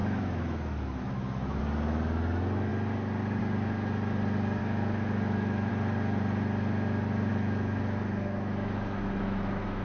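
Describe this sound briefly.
Two-stroke Detroit diesel engine of a water truck pulling away.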